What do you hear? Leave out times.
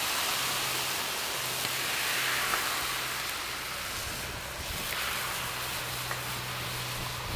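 Tortillas dipped in oily braising liquid sizzling on a hot flat-top griddle, a steady frying hiss. A faint steady low hum runs underneath.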